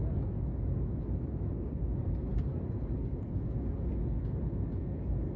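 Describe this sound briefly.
Steady low rumble of jet engines and rushing air heard inside an airliner's cabin as the aircraft climbs out after take-off.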